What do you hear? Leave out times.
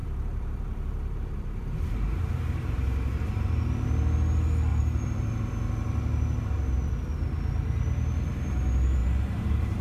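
Diesel engine of a Dennis Trident double-decker bus with ALX400 body, heard from the upper deck while the bus accelerates.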